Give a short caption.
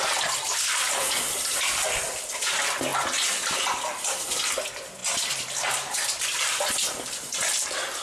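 Rubber boots wading through shallow water, with steady, irregular splashing and sloshing at each step.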